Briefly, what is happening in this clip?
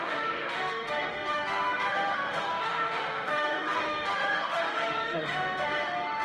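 Change ringing on a ring of eight church bells with a 20 cwt tenor, heard from outside the tower: an unbroken, evenly paced stream of bell strikes, with the rounds and changes running on without pause.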